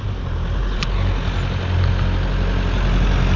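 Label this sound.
vehicle engine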